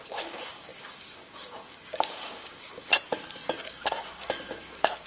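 Wooden spatula scraping a non-stick pan as fried onion-and-spice masala is pushed out into a steel mixer-grinder jar for grinding. Light scraping at first, then a scatter of sharp taps and knocks from about halfway through.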